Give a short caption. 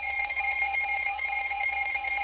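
Midland weather alert radio sounding its warning alarm: rapid beeping that jumps between two pitches.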